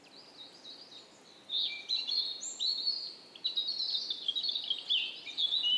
Soundscapes > Nature
Singing birds in the morning Mic: Matched stereo pair NT5 Rode Recorder: Zoom H5
ambiance, field-recording